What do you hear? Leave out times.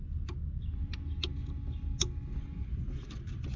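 Plastic wiring-harness connector handled and fitted at the car battery: about eight sharp, irregularly spaced clicks and ticks over a low steady hum.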